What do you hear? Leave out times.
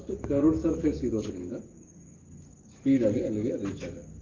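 Steady high-pitched cricket trill running on without a break, under a man talking in bursts.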